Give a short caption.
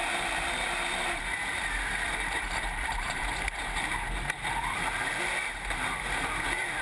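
Dirt late model race car's V8 engine heard from inside the cockpit, running loud and steady, with its pitch climbing a couple of times as the throttle opens.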